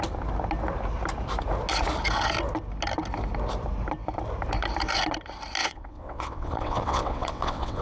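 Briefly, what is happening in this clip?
Scuffing, scraping and crunching of a player moving in tactical gear over dry dirt, with many sharp clicks and knocks.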